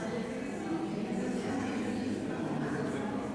People waiting, talking, before going to the theater.
Tech Note : Sony ECM-MS907 -> Minidisc recording.